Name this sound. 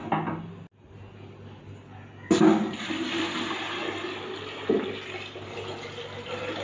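pouring water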